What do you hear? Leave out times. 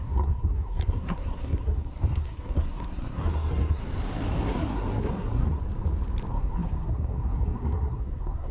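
Wind buffeting a GoPro Hero5 Session's microphone while riding, heard as a loud, steady, churning low rumble, with a thin, steady high tone running faintly through it.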